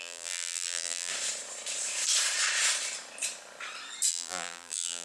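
Close-miked wet mouth sounds of eating rotisserie chicken and licking fingers: a run of short, moist smacks and slurps, with two sharp lip smacks about three and a half and four and a half seconds in.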